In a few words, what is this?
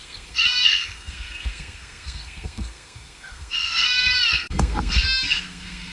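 predator call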